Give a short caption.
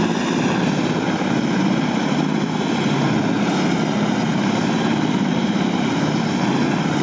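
Several Black Hawk helicopters running on the ground together: a steady, loud rush of rotor and turbine noise, with a layered engine whine that wavers slightly in pitch.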